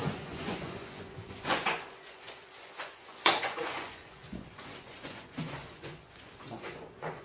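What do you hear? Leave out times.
Unpacking noise: a cardboard box being opened and a plastic-wrapped aluminium folding ladder pulled out of it, with cardboard and plastic film rustling and scraping and irregular knocks.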